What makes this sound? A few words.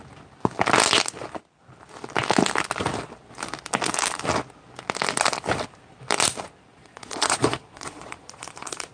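slime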